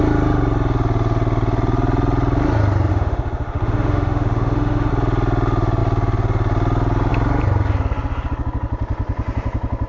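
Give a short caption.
2020 Royal Enfield Himalayan's 411 cc single-cylinder engine running steadily under load as the motorcycle climbs a steep dirt trail section.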